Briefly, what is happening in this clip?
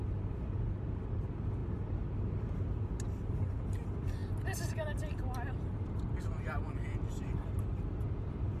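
Steady low rumble of a car's engine and road noise heard from inside the cabin.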